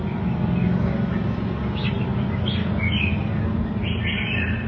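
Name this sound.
bulbul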